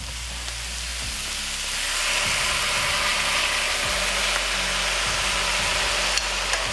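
Stir-fry sauce poured onto steak and vegetables on a hot steel flat-top griddle, sizzling; the sizzle grows louder about one and a half seconds in as more sauce hits the hot plate.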